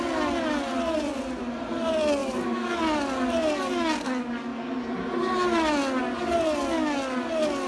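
A pack of race cars streaming past one after another. Each engine note drops in pitch as the car goes by, with the next car following about a second later.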